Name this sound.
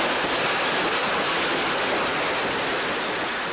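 steam train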